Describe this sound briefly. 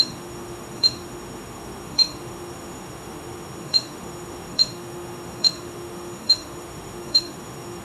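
Bully Dog GT handheld tuner beeping at each button press.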